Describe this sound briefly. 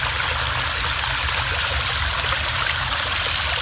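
Pondless waterfall: water spilling steadily down stacked flat stone ledges in a continuous trickling, splashing rush.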